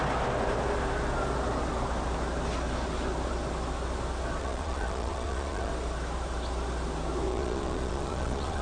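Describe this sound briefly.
Emergency-vehicle sirens wailing some way off, their pitch sliding slowly up and down.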